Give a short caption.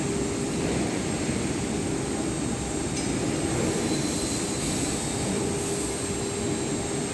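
Steady, loud industrial machinery rumble with a constant hum, with a few brief faint high-pitched squeals or distant voices over it.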